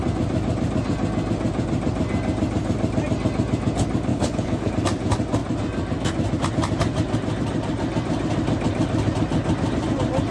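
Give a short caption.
Vintage single-cylinder hot-bulb tractor engine running with a steady, even chug, with a few sharp clicks and knocks over it.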